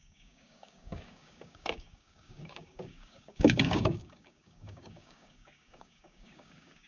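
Small knocks of handling in a small boat, then, about three and a half seconds in, one loud splash lasting under a second as a bluegill bream is let go into the water.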